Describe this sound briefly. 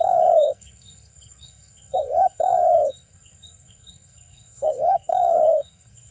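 Spotted dove cooing.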